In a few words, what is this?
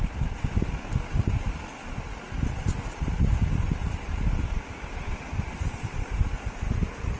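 wind noise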